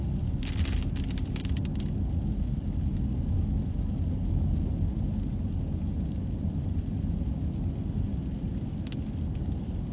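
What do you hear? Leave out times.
Car driving on a highway: a steady low rumble of tyre and engine noise.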